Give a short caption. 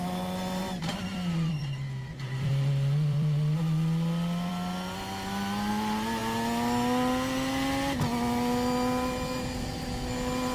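Open-wheel single-seater race car's engine heard from the cockpit at racing speed. Its pitch climbs under throttle, jumps at gear changes and falls as the car slows for corners, several times over.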